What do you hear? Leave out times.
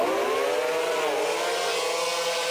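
Racing snowmobile engines running at high revs.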